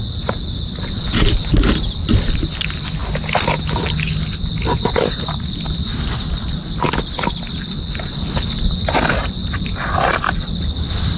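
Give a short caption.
Cats chewing and crunching food close by, with many short sharp clicks and one louder thump, over a steady high-pitched insect trill.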